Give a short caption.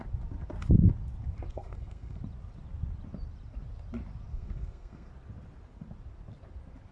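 Pony's hooves thudding irregularly on a sand arena as it moves around on the lunge.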